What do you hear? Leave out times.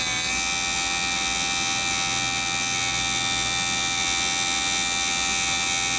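Small DC motor running freely with a steady high-pitched whine.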